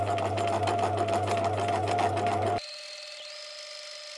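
Bernina 1008 sewing machine running at speed, sewing a short-length universal stitch through denim, with a rapid, even needle clatter over a low motor hum. It stops abruptly about three seconds in, leaving only a faint steady high whine.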